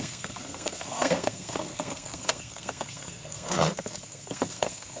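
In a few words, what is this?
rustling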